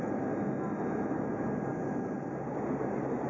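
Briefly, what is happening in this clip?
Steady cabin drone of an ATR 72's twin turboprop engines and propellers, heard from inside the passenger cabin: a dense rushing noise with a few steady humming tones in it, during the descent on approach.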